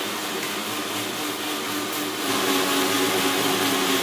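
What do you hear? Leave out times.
Bosch 1000-watt mixer grinder running, wet-grinding cashews, almonds, raisins, ginger and tomato with a little water.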